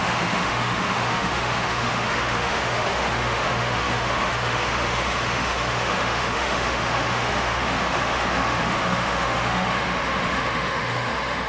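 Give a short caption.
Steady road noise of a car travelling at freeway speed: an even rush of tyres and wind over a constant low engine hum.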